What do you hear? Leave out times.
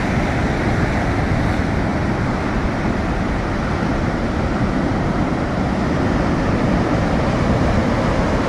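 Heavy ocean surf breaking over shoreline rocks: a continuous rushing wash of foaming water.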